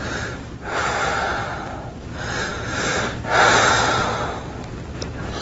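A person breathing hard: about five long breaths in a row, each about a second long.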